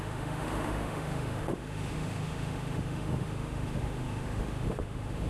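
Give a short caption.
A vehicle on the road, its engine running with wind buffeting the microphone.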